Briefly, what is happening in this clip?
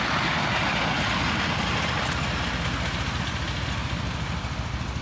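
7¼-inch gauge miniature Bagnall steam locomotive hauling a train of passenger cars past.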